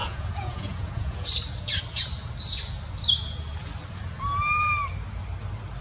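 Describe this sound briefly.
Young long-tailed macaques crying.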